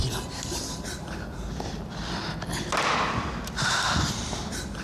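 A loud low rumble cuts off suddenly just after the start, leaving quiet room tone. Two soft breaths break it, about three and four seconds in.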